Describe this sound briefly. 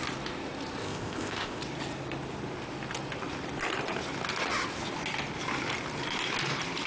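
Baby walker rattling and knocking as it is pushed along.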